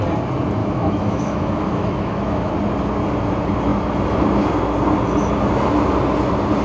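MTR M-Train metro car heard from inside while running through a tunnel: a steady rumble of wheels on rail with a constant low hum from the running gear.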